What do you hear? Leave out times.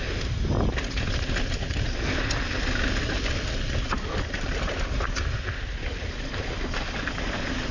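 Mountain bike descending a rough dirt trail: tyres rolling over dirt and rocks, with frequent clattering knocks from the bike and a steady wind rumble on the microphone.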